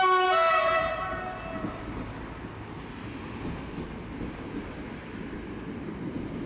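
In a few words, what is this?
train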